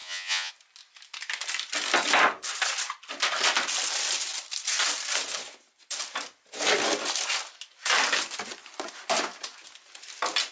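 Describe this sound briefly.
Cardboard box and plastic packaging being handled: irregular bursts of rustling, crinkling and scraping as parts and cables are lifted out.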